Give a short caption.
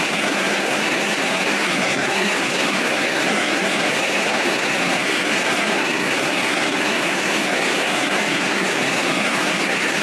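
Mountain stream running steadily over granite rocks, a continuous rushing of water. A few brief sharp sounds stand out above it.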